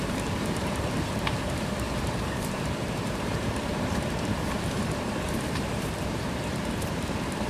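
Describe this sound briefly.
Steady low rumble of a vehicle driving along a road, with wind buffeting the microphone.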